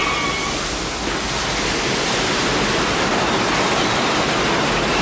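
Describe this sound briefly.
Steady rushing noise, like running water or hiss.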